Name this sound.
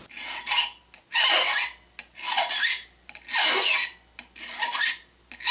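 file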